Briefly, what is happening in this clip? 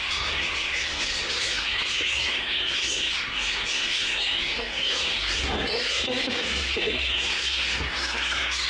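Budgerigars chattering and chirping steadily in the background.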